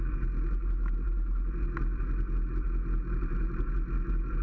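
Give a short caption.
Motorcycle engine running under way, with wind noise on the microphone.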